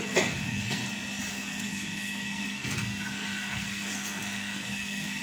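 Room tone in a quiet classroom: a steady electrical hum with faint scratching and rustling, and two short clicks just at the start.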